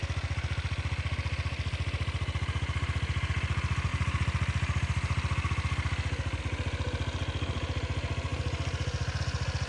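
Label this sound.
scooter engine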